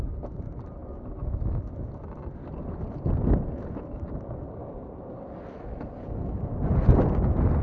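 Wind buffeting the microphone mixed with the rumble of longboard wheels rolling over asphalt, growing louder about six and a half seconds in.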